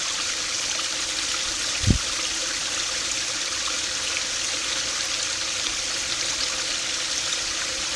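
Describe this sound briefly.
Small stream pouring in a thin sheet over a low weir step into a pool: a steady splashing trickle.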